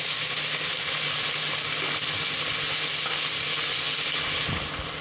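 Chopped vegetables (onion, tomato, carrot and beans) frying in oil in a rice cooker's nonstick inner pot: a steady sizzle that eases off a little near the end.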